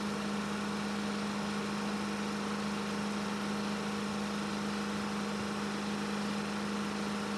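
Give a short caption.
A machine running with a steady, even hum.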